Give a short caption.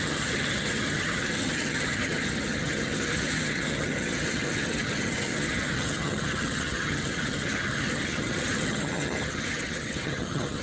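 Eurocopter EC130 helicopter running steadily on the ground, its Arriel turboshaft engine and main rotor turning at a steady pitch.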